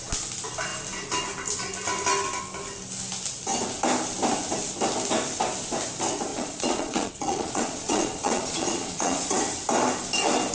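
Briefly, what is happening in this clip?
Green chillies and seeds sizzling in hot oil in an aluminium kadai, with a metal spoon scraping and clinking against the pan as they are stirred.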